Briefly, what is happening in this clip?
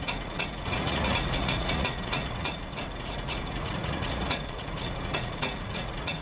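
Farmall Super H's four-cylinder gasoline engine idling steadily. The hinged rain cap on its chrome exhaust stack flaps in the exhaust and taps against the stack in a rapid, uneven clatter.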